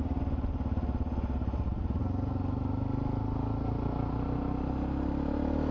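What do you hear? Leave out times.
Motorcycle engine running under way.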